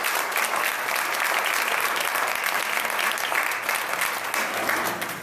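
Audience applauding, a dense patter of many hands clapping that thins out and dies away about five seconds in.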